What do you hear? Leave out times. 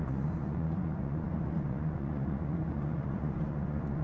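Steady cabin noise of a Boeing 737-800 in flight, heard from a window seat beside the wing: the deep, even drone of its CFM56-7B turbofan engines and rushing air, with a few faint ticks.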